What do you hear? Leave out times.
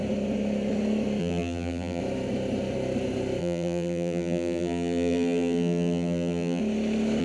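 ATV engine running as the quad rides along, its pitch rising and dipping a little with the throttle.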